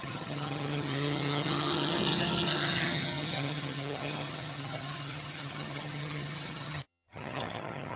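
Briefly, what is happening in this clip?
Road traffic on a wet road.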